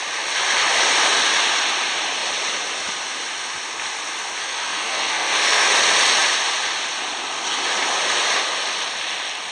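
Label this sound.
waves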